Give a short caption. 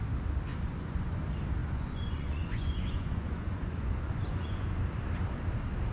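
Woodland ambience.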